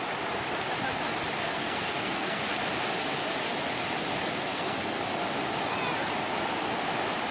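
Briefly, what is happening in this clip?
Steady rush of ocean surf breaking on the beach as swimmers plunge through the waves, under a low murmur of spectators.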